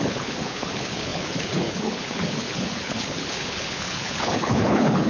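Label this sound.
thunderstorm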